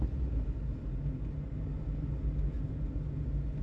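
Car engine and tyre noise heard from inside the cabin while driving slowly along a street: a steady low rumble.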